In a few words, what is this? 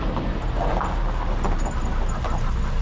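chicken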